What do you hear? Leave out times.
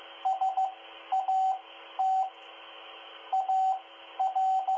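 Morse code (CW) practice received off a 2-metre amateur radio repeater and played through a handheld VHF/UHF transceiver's speaker. A single steady beep tone is keyed in dots and dashes, in short character groups with pauses between them, over a steady hiss.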